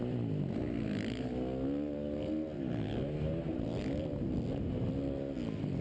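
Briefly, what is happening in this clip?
Dirt bike engine revving hard and dropping off, over and over, as the rider accelerates and shifts through the gears, heard close up from the rider's own bike.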